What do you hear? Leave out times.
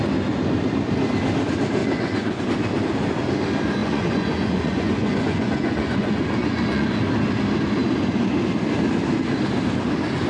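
A freight train's cars rolling past at speed: steel wheels running on the rails make a steady, loud noise.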